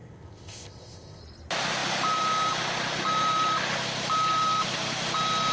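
Ready-mix concrete mixer truck's backup alarm beeping about once a second, each beep about half a second long, over the steady running of the truck's engine. The beeping and engine noise start suddenly about two seconds in, after a quieter opening.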